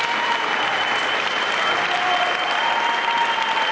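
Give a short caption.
Audience applauding steadily through the whole stretch, with long drawn-out held tones riding above the clapping.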